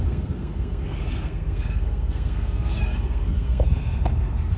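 Wind buffeting the microphone in a steady low rumble, with a few short bird calls above it and a single sharp click about four seconds in.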